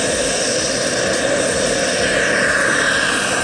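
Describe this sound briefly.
Radio-controlled scale model Hughes 500 helicopter lifting off and flying: a steady high whine of its engine and rotors, the pitch gliding up and down several times as it manoeuvres.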